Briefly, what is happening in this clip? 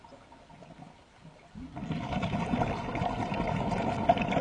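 Scuba diver breathing through a regulator underwater: three long bursts of bubbling exhaust, each with a short high hiss, separated by quiet gaps.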